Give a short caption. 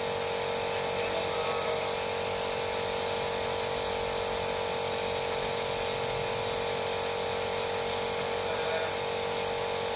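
Steady whir and hiss of a small electric motor running without a break, several steady tones over an even hiss.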